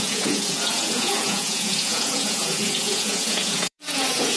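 Masala-coated fish frying in hot coconut oil in a kadai: a steady, even sizzle. The sound cuts out for a moment about four seconds in.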